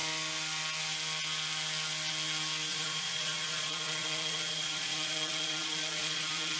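Small brushless electric motor spinning a two-blade propeller on a test stand, running at a steady speed. It makes a steady buzzing hum with a thin high whine above it, and the sound cuts off suddenly near the end.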